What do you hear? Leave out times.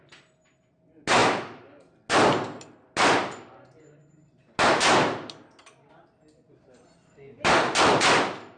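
Handgun shots in an indoor shooting range.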